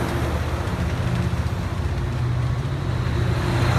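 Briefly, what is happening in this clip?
Bilevel passenger train departing past the platform: a steady rumble of wheels on rail.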